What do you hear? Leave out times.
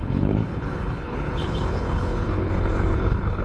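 Yamaha motor scooter riding in traffic: its engine runs under a steady rumble of road and wind noise.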